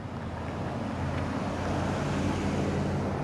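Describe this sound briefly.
Motor vehicle on the road.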